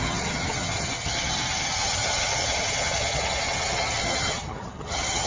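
Delton cordless high-pressure water gun running: its battery-powered pump motor whines steadily under the hiss of the water jet. It cuts out for about half a second roughly four and a half seconds in, then starts again.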